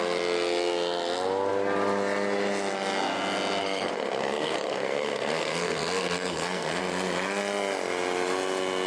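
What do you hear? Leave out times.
Engines and propellers of several large radio-controlled aerobatic planes hovering together. Their pitches overlap and keep rising and falling as the throttles are worked to hold each plane nose-up in the hover.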